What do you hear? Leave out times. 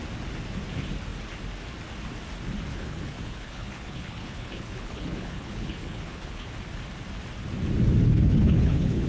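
Steady rain with rolling thunder.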